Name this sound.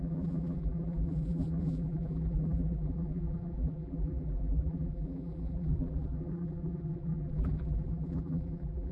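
car interior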